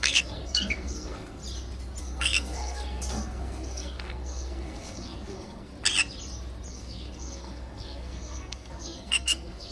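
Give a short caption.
Conures chirping: many quick high chirps, with a few louder, sharp calls scattered through. A low hum runs underneath.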